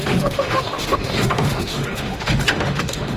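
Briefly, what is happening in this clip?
Chickens clucking in a coop, with many sharp clicks mixed in.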